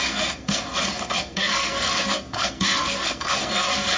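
Table salt being dry-roasted in a nonstick pan, stirred round and scraped against the pan's surface with wooden chopsticks: a gritty rasping in repeated strokes with short breaks between them.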